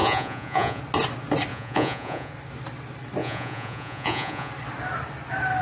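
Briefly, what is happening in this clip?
A cooking utensil scraping and knocking against an aluminium frying pan while ground pork is stirred and sautéed, irregular sharp clacks over a low sizzle.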